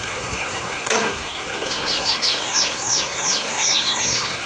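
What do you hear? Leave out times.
Small river flowing steadily.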